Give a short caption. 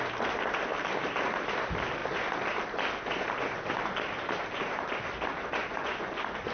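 Audience applauding: a dense, even mass of many hands clapping, beginning all at once and holding steady.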